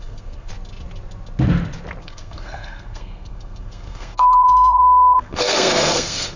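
A steady edited-in censor bleep, one pure tone about a second long that starts and stops sharply about halfway through. It is preceded by a single thud, likely a shot glass set down on the bar, and followed near the end by a noisy burst and loud strained vocal sounds.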